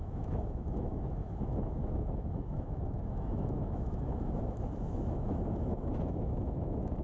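Loud, steady wind rumble buffeting the microphone.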